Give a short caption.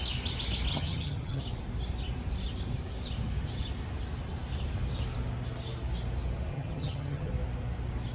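Songbirds in the trees.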